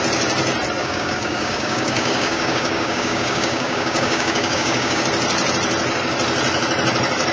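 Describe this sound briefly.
Domestic sewing machine stitching continuously at speed during free-motion quilting, the needle running steadily.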